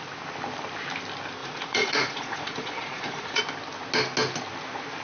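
Steel ladle stirring a thick curry in an aluminium pressure cooker, clinking sharply against the pot five times, in two quick pairs with a single knock between, over a faint steady simmering sizzle.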